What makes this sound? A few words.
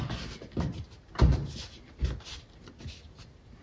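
wood patch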